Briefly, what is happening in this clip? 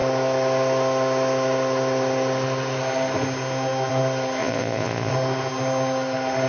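Immersion stick blender running steadily in a bowl of soap batter, blending the oils into a thick, creamy emulsion.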